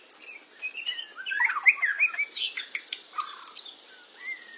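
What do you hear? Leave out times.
White-rumped shamas (murai batu) singing in their cages: fast, varied runs of whistles, trills and chirps.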